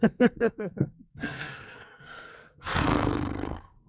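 Laughter: a quick run of about seven short bursts in the first second, then two long breathy exhales, the second louder.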